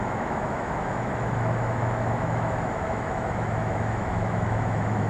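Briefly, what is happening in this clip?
Steady low outdoor rumble with no distinct events, such as distant traffic, with a faint thin high tone running above it.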